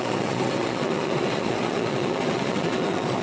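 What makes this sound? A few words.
bus engine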